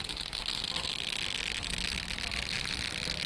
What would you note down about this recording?
Firecrackers and fireworks sound, whistle, Matsu Pilgrimage Procession